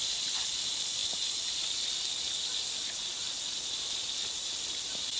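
Steady hiss of outdoor background noise, with a few faint light ticks.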